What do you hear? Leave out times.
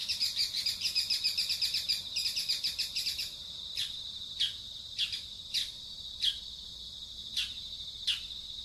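Steady high-pitched insect drone, with birds calling over it.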